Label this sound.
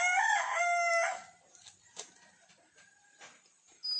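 rooster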